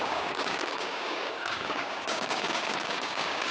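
Aerial firework shells bursting in quick succession over a harbour: sharp bangs and crackling, with a loud report every half second or so.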